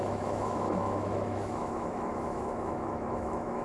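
Ground spices (mint powder, paprika and red chilli) frying in melted butter in a steel kadhai, a steady sizzle, over the steady hum of an induction cooktop.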